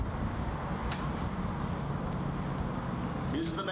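Steady low rumbling background noise, with the announcer's voice starting near the end.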